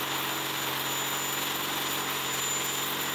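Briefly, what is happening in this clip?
Turbocharged Cummins diesel in a Mustang held at high revs during a burnout, with a steady high turbo whistle over the engine.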